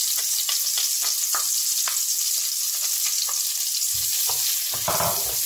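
Minced garlic sizzling in hot margarine in a nonstick frying pan: a steady high hiss with scattered crackling pops. Near the end there is handling noise with a single knock, as a spatula starts stirring the garlic.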